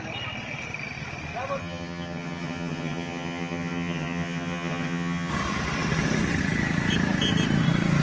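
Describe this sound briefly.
Roadside traffic noise with people's voices in the background.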